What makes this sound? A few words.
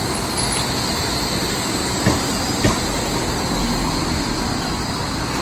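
tram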